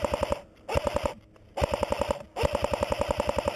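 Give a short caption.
Cyma AK74M electric airsoft rifle firing full-auto.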